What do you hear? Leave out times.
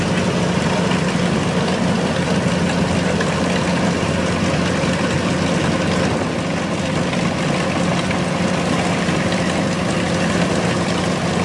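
Kubota DC-105X combine harvester's diesel engine running steadily under load while the machine cuts and threshes rice, a dense mechanical din.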